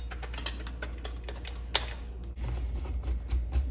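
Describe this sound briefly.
Irregular clicks, taps and scrapes of a plastic recoil starter housing and a screwdriver being handled and fitted on a small two-stroke engine.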